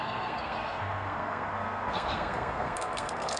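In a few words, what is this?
bird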